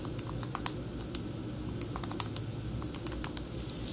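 Keys of a calculator being pressed in a quick, irregular run of light clicks as a calculation is entered.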